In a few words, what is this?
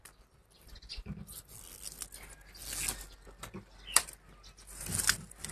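bird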